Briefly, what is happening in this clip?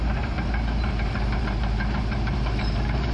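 Caterpillar D4H crawler dozer's four-cylinder Cat 3304 diesel engine running steadily under load as the machine pushes soil with its blade.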